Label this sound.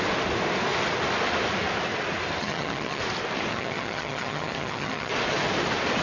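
lake waves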